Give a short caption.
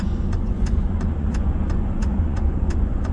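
Car driving, heard from inside the cabin: steady low engine and road rumble throughout.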